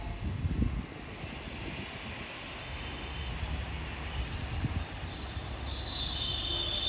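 JR Shikoku diesel railcar pulling into the platform, its engine and wheels rumbling low and steady. A high squeal sets in near the end as it slows to a stop.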